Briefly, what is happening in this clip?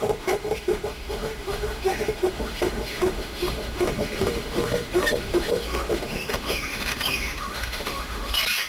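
Scissor jack being cranked down by its metal handle to lower the car.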